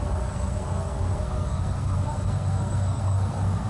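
Steady low rumble of wind on the microphone outdoors, with a faint, even whine from the small electric motor of a foam RC biplane flying overhead.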